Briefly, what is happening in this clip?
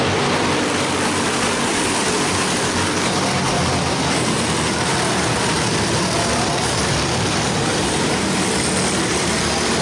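A pack of small race cars running laps together on an indoor oval track. Their engines make a steady, continuous drone that swells a little as the cars pass, carried by the large arena's hall.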